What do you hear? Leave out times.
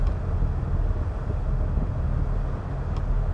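Engines of a 58-foot sportfishing boat running steadily at trolling speed, a constant low rumble mixed with the rush of the wake.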